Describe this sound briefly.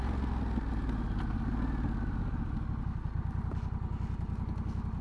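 Honda Rebel 1100's parallel-twin engine running through a Coffman's Shorty slip-on exhaust.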